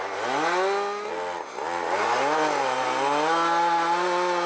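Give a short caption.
Husqvarna 372XP two-stroke chainsaw under load, ripping a pine log lengthwise in an Alaskan chainsaw mill. Its pitch sags and recovers repeatedly as the cut bogs the engine down, with a few sharp dips.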